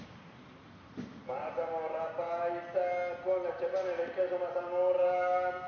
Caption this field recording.
The soundscape was recorded in the town of suba at 10 am, in a residential area, it is a place with little traffic, but nevertheless you can hear people, a dog, cars and the man who passes by selling his product.